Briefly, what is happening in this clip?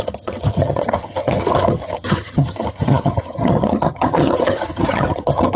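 Plastic shrink wrap being torn and peeled off a sealed trading-card box, crinkling and crackling in quick irregular clicks as the box is turned in the hands.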